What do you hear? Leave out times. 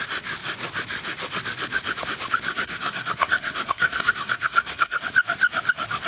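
Bow drill fire-making: a wooden spindle is driven back and forth in a hearth board that was soaked in water. Each bow stroke gives a rhythmic squeaking rub.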